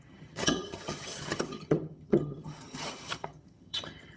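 Glassware and a small glass bottle set down on a countertop with about four sharp clinks and knocks, and a paper flour bag rustling as it is moved in between.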